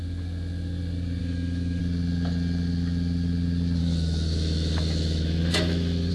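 Fire truck's engine running steadily close by, its pitch shifting slightly about halfway through, with a hiss and then one sharp metallic click about five and a half seconds in.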